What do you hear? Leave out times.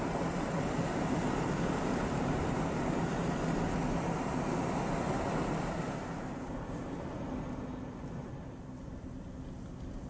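Steady road and wind noise of a car driving along, heard from inside the car.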